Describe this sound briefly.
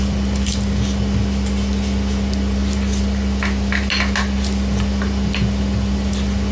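Wooden spatula scraping and tapping against a pan and a ceramic plate as sauced chicken wings are pushed onto the plate, with scattered sharp clicks.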